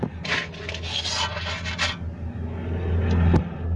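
Metal scraping and rubbing as a steel washer is worked off the clutch hub of a TVS King two-stroke auto-rickshaw engine. The scrapes come in the first two seconds, and there is a click near the end. A steady low hum runs underneath and is louder near the end.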